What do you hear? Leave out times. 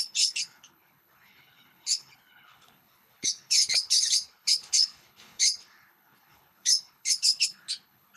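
Small cage parrots (budgerigars and cockatiels) chirping in quick bursts of high, rapid chirps with short pauses between.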